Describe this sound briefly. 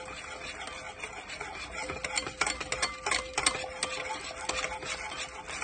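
Wire balloon whisk beating egg and milk in a glass bowl: a fast, continuous run of clicks and scrapes of the wires against the glass.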